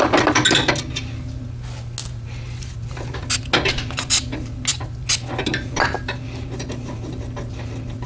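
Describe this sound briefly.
Metal hand tools clinking and clattering as a bar-and-yoke tubing flaring tool is handled and set up on steel fuel line.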